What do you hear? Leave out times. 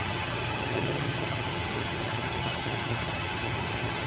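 Rotary pouch packing machine for protein powder running, with a steady low hum.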